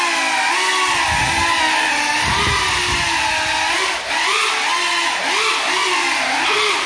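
Tiny FPV quadcopter's motors whining, the pitch rising and falling constantly with the throttle as it flies on broken propellers.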